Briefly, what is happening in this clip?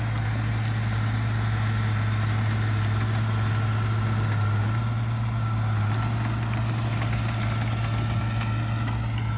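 Crawler bulldozer's diesel engine running under load as it pushes rocky soil.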